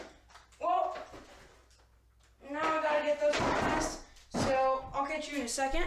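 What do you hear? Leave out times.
Cardboard box flaps and plastic parts bags rustling and knocking as a large LEGO set box is opened and emptied.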